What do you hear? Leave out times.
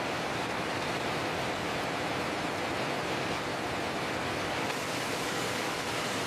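Steady, even hiss of hangar background noise.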